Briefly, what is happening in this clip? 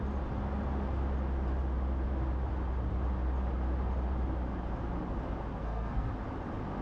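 Caterpillar motor grader's diesel engine running steadily.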